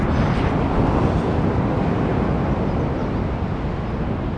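Steady rush of wind buffeting the microphone over surf breaking on the beach.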